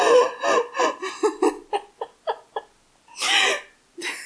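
A young man laughing close to the microphone in a string of quick bursts, then a long breathy exhale about three and a half seconds in.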